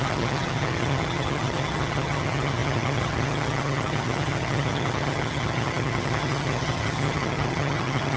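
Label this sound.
telehandler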